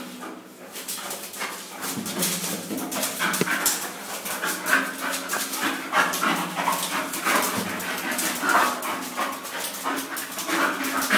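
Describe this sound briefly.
Bull terriers panting fast and steadily while mating, with some whimpering.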